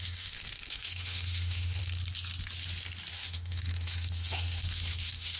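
Clear plastic packaging crinkling and crackling as it is handled and torn open, a dense run of small irregular crackles over a steady low hum.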